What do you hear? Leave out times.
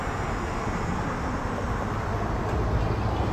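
Road traffic.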